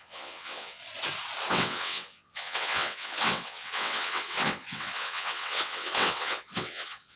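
Clear plastic garment bags crinkling and rustling as hands handle packaged children's shirts, with several sharper crackles along the way.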